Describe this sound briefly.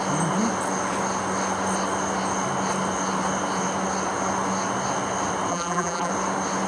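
Night insects trilling steadily in a fast, even pulse, with a steady low hum underneath.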